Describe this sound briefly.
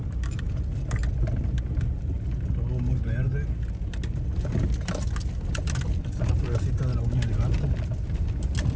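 Car driving slowly over a rough, rocky dirt road, heard from inside the cabin: a steady low rumble from the tyres and engine, with frequent knocks and rattles as stones hit the tyres and the body shakes.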